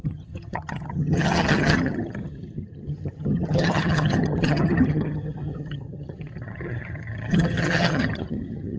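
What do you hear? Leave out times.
Scuba regulator breathing heard underwater: each exhale sends a burst of bubbles rushing and gurgling past the microphone.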